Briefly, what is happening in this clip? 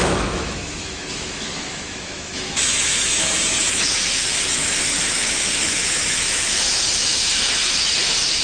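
A couple of sharp knocks.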